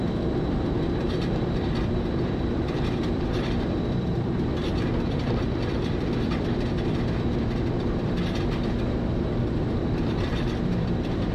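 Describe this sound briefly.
Electric rack-railway train of the 800 mm gauge Schynige Platte Railway running steadily downhill: a constant mechanical hum and whine from the motors and rack gearing, with clusters of clicking and clatter from the wheels and track now and then.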